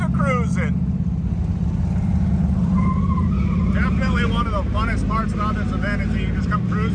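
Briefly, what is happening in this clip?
Car engine running low and steady at slow rolling speed, heard from inside the cabin.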